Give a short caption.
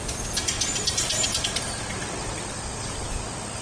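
Steam motorcycle (a 1902-style loco cycle) approaching: rapid exhaust chuffing with steam hiss that comes and goes.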